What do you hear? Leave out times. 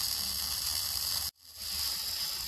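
Oxy-fuel torch burning steadily, preheating the steel truck frame before welding to limit shrinkage and distortion.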